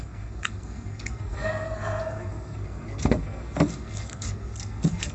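Fingers mixing rice and dal on a steel plate, with a few sharp clicks of hand or ring against the metal, over a steady low hum.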